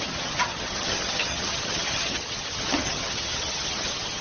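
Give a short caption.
Heavy storm rain pouring down in a steady, dense hiss, beating on grass, a car and a tiled terrace, with scattered sharp ticks of individual impacts.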